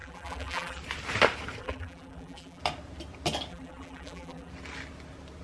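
Plastic food containers and packaging handled and set down on a table: a few light knocks and clinks with some crinkling of packaging, the loudest knock about a second in.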